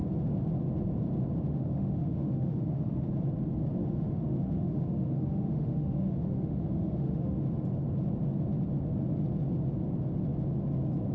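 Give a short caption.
Cabin noise inside a Boeing 747-8 in its climb: a steady low rumble of airflow and its four GEnx-2B engines, heard from a window seat.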